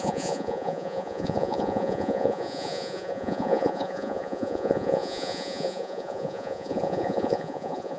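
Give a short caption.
Scuba diver breathing through a regulator underwater.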